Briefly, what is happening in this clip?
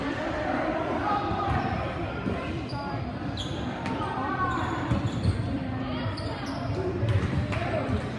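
Indoor basketball game: a basketball bouncing on the gym court among players' and spectators' voices, all echoing in a large hall.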